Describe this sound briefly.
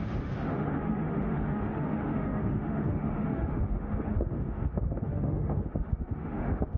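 E-bike riding along a road while towing a dog trailer.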